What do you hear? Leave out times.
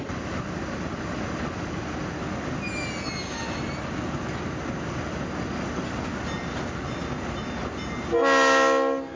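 Railroad tank cars rolling past at low speed: a steady wheel rumble with sharp clacks as the wheels cross rail joints.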